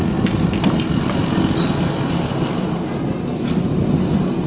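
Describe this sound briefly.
Steady low mechanical rumble of engines running close by.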